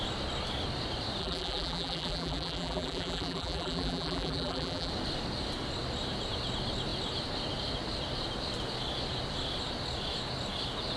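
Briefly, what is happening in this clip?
A steady chorus of crickets chirping in a dense, pulsing trill.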